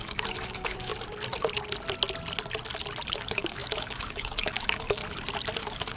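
Water being poured from a small cup into a small plastic slime-kit shaker pot, filling it to the fill line: a steady trickle with many small splashes.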